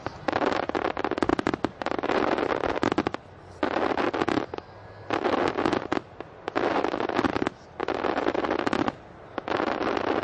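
Aerial firework shells with crackling stars, fizzing into a dense spray of crackles about seven times in a row. Each bout lasts about a second, with short gaps between them.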